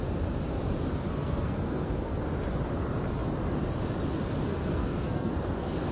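Steady rush of river water spilling over a low dam, with wind buffeting the microphone.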